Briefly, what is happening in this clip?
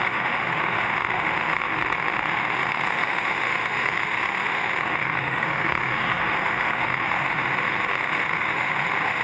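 Gaui 330X quadcopter's electric motors and propellers, heard through the GoPro mounted on the craft.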